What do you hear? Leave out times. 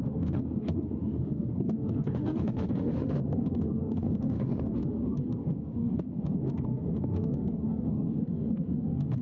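Underwater recording of a steady low rush of air bubbles streaming from Sea Trek diving helmets, with scattered faint clicks.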